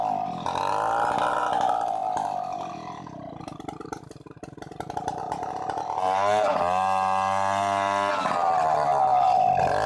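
Stihl 070 chainsaw's two-stroke engine revving down to a quiet, ticking idle. About five and a half seconds in it is revved up hard and held, then drops back and revs up again near the end.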